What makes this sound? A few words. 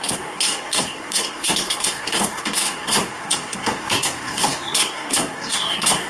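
hand tools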